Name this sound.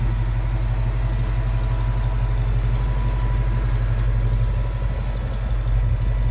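truck engine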